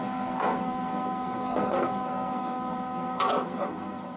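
A handful of light metallic clicks and taps as steel parts, a speed square and a MIG gun are set in place for tack welding, over a steady electrical hum.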